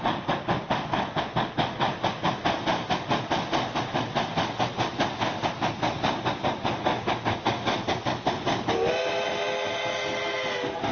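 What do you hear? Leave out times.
Two steam locomotives double-heading a passenger train work hard on the approach, with rapid, even exhaust chuffs.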